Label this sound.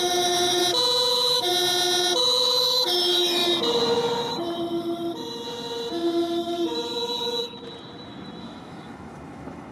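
siren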